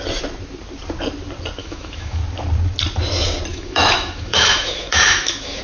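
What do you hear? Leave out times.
Metal spoon and fork clinking and scraping against a ceramic bowl.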